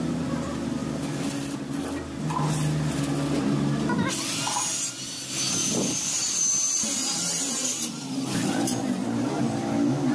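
Electric angle grinder working on mild-steel square tube: a steady motor drone under a harsh, high grinding hiss and whine, loudest between about four and eight seconds in.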